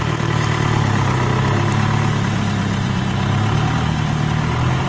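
Small cab-over dump truck's engine running at low revs as the truck pulls away at a crawl.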